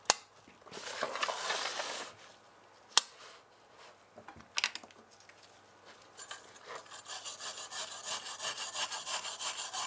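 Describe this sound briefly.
Brass wire brush scrubbing flaking paint off a diecast model car body.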